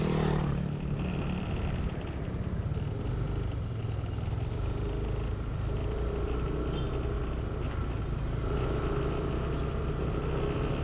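Street traffic: cars and motorcycles running past over a steady low rumble, one passing close with a falling pitch right at the start.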